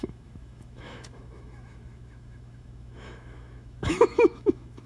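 A man's excited gasp and three or four short, breathy laughing bursts about four seconds in.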